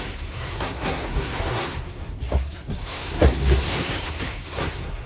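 Soft rustling and shuffling of yarn being handled and carried, with a few dull bumps about three seconds in.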